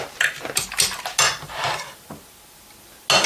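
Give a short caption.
A fork beating eggs against a porcelain bowl.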